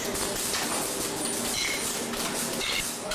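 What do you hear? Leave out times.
A PVC rubber label making machine running: a steady, dense clatter of many small clicks and knocks as metal molds move along its conveyor.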